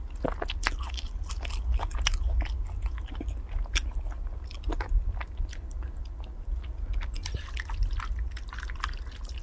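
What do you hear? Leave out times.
Close-miked eating sounds: wet chewing of wide flat noodles, with many small mouth clicks and smacks over a steady low hum.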